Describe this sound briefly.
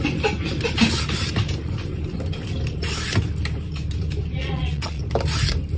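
Vegetable peeler scraping strips of skin off a cucumber in a series of short, irregular strokes, with a few sharp clicks.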